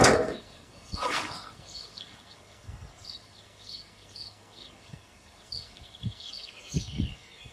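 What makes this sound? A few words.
birds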